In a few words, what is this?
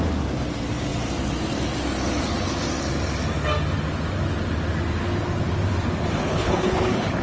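traffic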